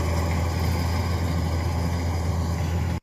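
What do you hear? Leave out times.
Crawler rice combine harvester's diesel engine running steadily while it harvests.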